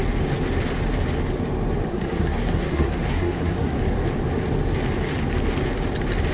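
Steady low rumble of an idling lorry engine, even throughout with no rise or fall.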